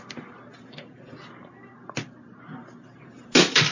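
A balloon bursting with one loud, sharp bang about three and a half seconds in, popped by a nail fixed to a magnetic dart; a small click comes about a second earlier.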